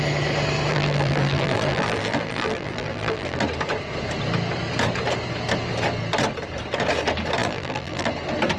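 Truck engine running as it tows a loaded seed tender across a rough tilled field. Its pitch drops about one and a half seconds in and rises again a few seconds later. Sharp rattles and knocks from the rig bouncing over the ground come thicker from about two and a half seconds in.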